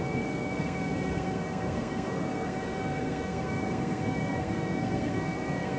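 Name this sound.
train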